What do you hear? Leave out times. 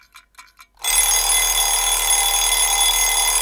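A clock ticking rapidly.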